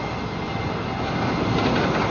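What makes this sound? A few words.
jet engine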